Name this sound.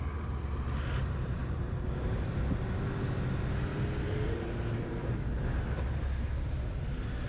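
car engine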